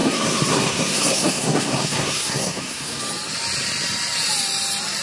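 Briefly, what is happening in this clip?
Handheld electric angle grinder running against an alloy wheel as it turns on a lathe, grinding the metal smooth during repair of a cracked rim. The motor's whine sags and wavers as the disc is pressed in.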